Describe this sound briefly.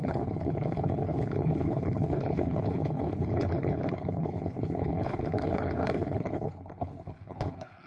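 Steady wind and road rumble on the microphone of a camera riding along the road, with scattered light ticks.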